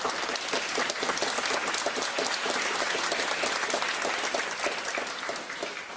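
Audience applauding, steady at first and dying away near the end as the conductor reaches the podium.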